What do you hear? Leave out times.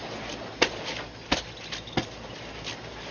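Digging in wet, sticky clay with a shovel.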